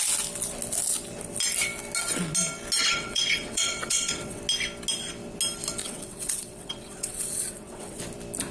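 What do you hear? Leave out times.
Metal spoon clinking and scraping on a ceramic plate in many quick, irregular clicks, with a couple of louder crunches from a krupuk cracker being broken and eaten.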